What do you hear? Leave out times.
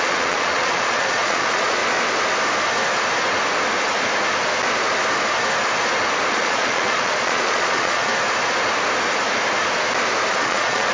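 Steady road and wind noise of a car driving at speed, heard from inside the cabin.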